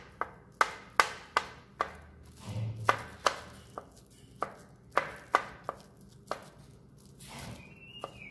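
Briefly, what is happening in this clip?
A kitchen knife chopping hard-boiled eggs on a plastic cutting board covered with plastic wrap: quick, irregular clusters of sharp taps as the blade hits the board.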